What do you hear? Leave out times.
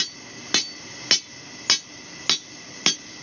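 Hand hammer striking a red-hot chainsaw blade on a steel post anvil.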